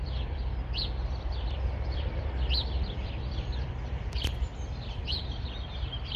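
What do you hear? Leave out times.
Small birds chirping and singing repeatedly from the surrounding hedgerows, over a steady low rumble of outdoor background noise.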